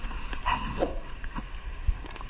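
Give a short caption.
Fast-flowing floodwater sloshing and slapping against a camera at the water's surface, with repeated sharp knocks.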